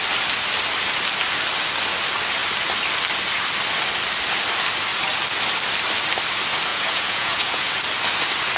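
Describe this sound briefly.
Heavy rain drumming steadily on a tin roof, an even hiss with a few louder single drop ticks standing out.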